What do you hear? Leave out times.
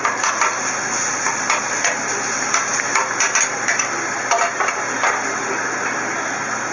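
Sliced steak, onions and green peppers sizzling on a flat-top griddle while metal spatulas chop the meat up, the blades clacking irregularly against the steel plate.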